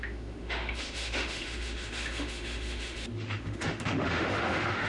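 Small scrub brush rubbing along the rim of a stainless steel sink in quick scratchy strokes. About four seconds in, a sharp loud knock as the countertop microwave is grabbed and shifted, followed by more handling noise.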